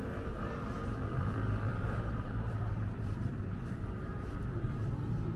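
Street ambience with a vehicle engine running, its low hum swelling a little about one and a half seconds in, over a steady background of city noise.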